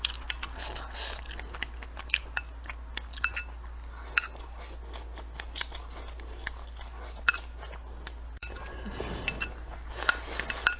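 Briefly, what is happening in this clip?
Close-up eating sounds: chewing rice and braised pork belly, with many short clicks of wooden chopsticks against a ceramic rice bowl.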